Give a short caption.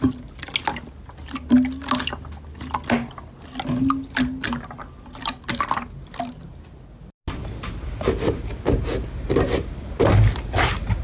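Hands pressing and kneading slime, making sticky squelching clicks and pops as trapped air is squeezed out.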